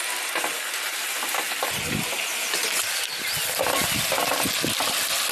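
Steel slotted ladle scraping and clinking against an iron kadhai as syrup-coated petha pieces are scooped out, with scattered sharp clicks and brief metallic rings. Under it runs a faint steady sizzle of the last thickened sugar syrup in the hot pan.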